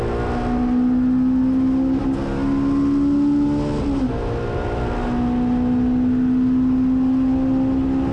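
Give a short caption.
Honda S2000's naturally aspirated 2.0-litre four-cylinder engine, heard from inside the cabin at racing pace.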